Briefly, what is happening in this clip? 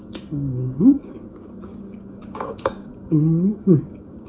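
Snow crab leg shells cracking and being snipped with kitchen shears.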